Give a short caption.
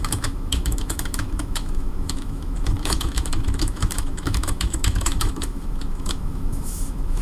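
Typing on a computer keyboard: keys clicking in several quick bursts with short pauses between, over a steady low hum.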